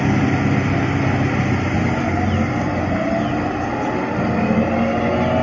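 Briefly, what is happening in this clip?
Preet 987 combine harvester's diesel engine and machinery running steadily as it drives through the crop.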